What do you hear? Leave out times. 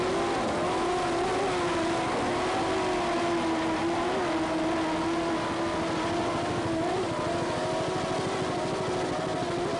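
Offshore racing catamaran's engines running at full race speed, a steady high drone whose pitch wavers slightly up and down as the boat skips across the water.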